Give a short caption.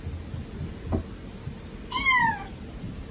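Kitten meowing from a TV speaker.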